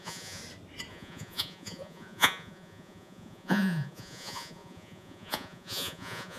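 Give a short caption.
A person eating spicy noodles with a fork from a glass bowl: scattered sharp clicks and smacks and several short breaths.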